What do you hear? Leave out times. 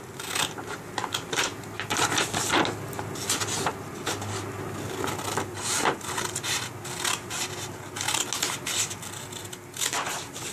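Scissors cutting black construction paper.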